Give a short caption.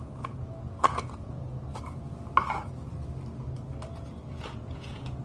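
A snuff tin and small objects being handled: light scattered clicks and taps.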